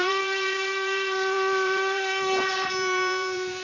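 HIMAX 2816-1220 brushless outrunner motor driving an 8x6 propeller on an electric Zagi flying wing in flight. Its whine rises in pitch for about half a second at the start, then holds a steady tone.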